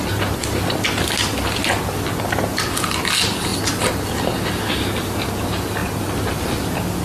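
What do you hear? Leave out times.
Close-miked eating: chewing and crunching of food with sharp wet mouth clicks, coming in scattered spells. Under it runs a faint steady hum.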